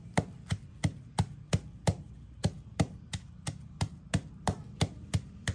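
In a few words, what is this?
chopping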